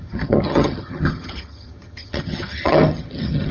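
Scattered handling noises at a sewing machine on a wooden table: quilt fabric pieces being moved and pulled away, with a few light knocks.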